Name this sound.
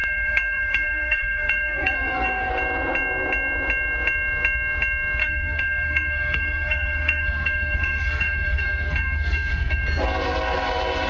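train horn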